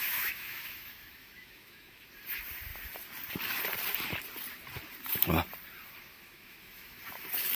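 Footsteps and rustling through grass and dry undergrowth, in uneven bursts, with one short voiced sound about five and a half seconds in.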